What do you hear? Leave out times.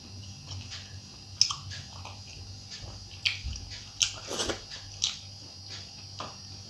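Close-miked chewing and wet mouth sounds of a person eating rice and fish curry by hand, with irregular sharp smacks and clicks.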